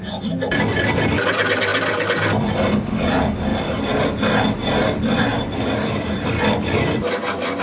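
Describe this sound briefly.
Steel blade of a Damascus cleaver being ground on a diamond sharpening plate.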